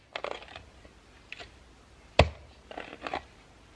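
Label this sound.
post-hole digger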